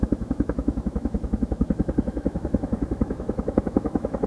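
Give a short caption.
Helicopter rotor chopping steadily, the sound of a firefighting helicopter flying water-drop runs.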